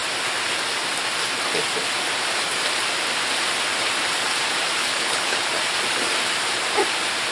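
Rain falling steadily, an even hiss, with two brief faint sounds near the end.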